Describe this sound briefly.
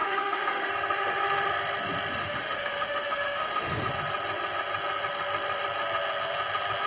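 Motorised drain-cleaning machine running steadily, turning its coiled spring cable in a clogged drain to clear the blockage, with an occasional brief knock.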